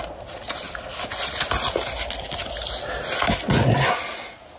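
Pokémon trading cards being handled and flipped through: a run of soft slides and sharp little snaps of card against card. The loudest snap comes about three and a half seconds in.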